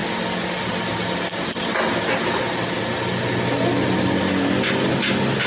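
Steel differential spider gears and cross shaft being handled, clinking metal on metal a few times about one and a half seconds in, then a quick run of light metallic ticks near the end, over a steady workshop hum.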